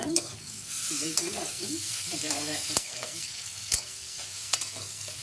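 Potato and pointed gourd slices sizzling in hot oil in a metal kadai as a flat metal spatula stirs and scrapes them, with a few sharp clicks of the spatula against the pan, the clearest about three and four seconds in.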